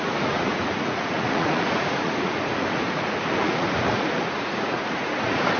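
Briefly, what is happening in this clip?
Lake waves washing onto the shore with wind, a steady rushing noise that swells and eases gently.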